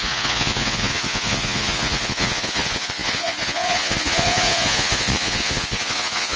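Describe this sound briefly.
Consumer fireworks: a few scattered sharp bangs.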